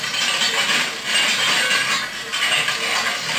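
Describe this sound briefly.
A shovel and a metal bar scraping through embers, charcoal and soil and dragging steel plates in a hangi fire pit, in uneven rasping strokes.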